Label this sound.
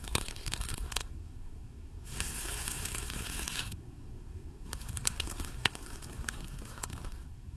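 chocolate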